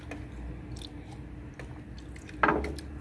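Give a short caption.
Scattered clicks, taps and knocks of people eating crab and fish off plates by hand, over a steady low rumble.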